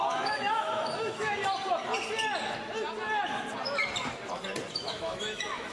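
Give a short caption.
Indoor handball play in a sports hall: shoes squeaking on the court floor.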